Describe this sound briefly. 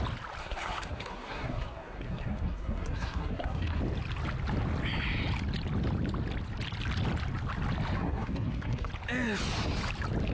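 Swimmer's arm strokes splashing and sloshing through choppy sea water right at the microphone, with wind buffeting it.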